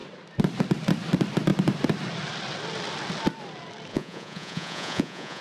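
Fireworks display: a rapid string of sharp bangs from aerial shells bursting, starting about half a second in, then a steady hiss broken by a few single bangs.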